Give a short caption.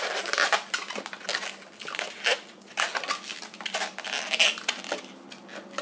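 Inflated latex twisting balloon being twisted and squeezed by hand: a dense run of rubbery squeaks, creaks and rubbing.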